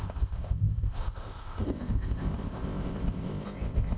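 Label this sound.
car engine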